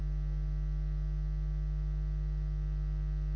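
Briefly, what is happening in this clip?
Steady electrical mains hum, a low hum with a ladder of fainter higher buzzing tones above it, unchanging throughout.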